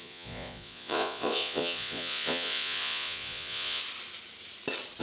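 Metal ladle clinking and scraping against a wok in sharp strokes as stir-fried flat rice noodles are pushed out into a bowl. Between the strokes the hot noodles hiss and sizzle steadily, and two louder clinks come near the end.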